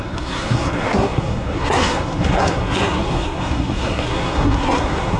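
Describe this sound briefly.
Footsteps and scattered knocks of people climbing the steep walkway of a wooden roller coaster's lift hill, stepping up its wooden rungs like a ladder, over a steady low noise.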